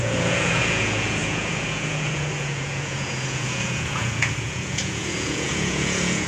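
Road traffic passing on a street: the running of car and motorcycle engines swells and fades as vehicles go by, with one sharp click about four seconds in.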